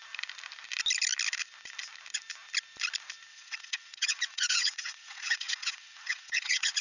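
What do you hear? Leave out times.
Small plastic clicks, scrapes and snaps as a mobile phone's case is pried apart and unscrewed with a pry tool and small screwdrivers.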